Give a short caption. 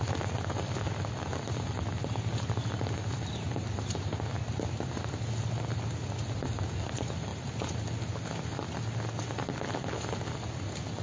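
Steady soft rain, with scattered sharp taps of single drops landing close by.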